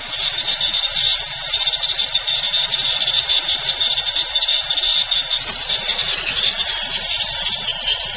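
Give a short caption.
Brazing torch flame hissing steadily as it heats a copper joint at a refrigerant filter-drier.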